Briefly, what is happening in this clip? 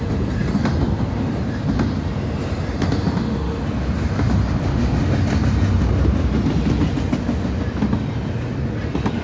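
Freight train cars rolling past at about 37 mph.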